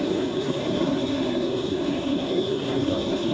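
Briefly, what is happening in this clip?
A forge running with a steady, unbroken rushing noise as the blade heats in it.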